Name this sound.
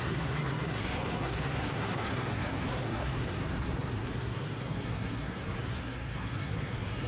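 traffic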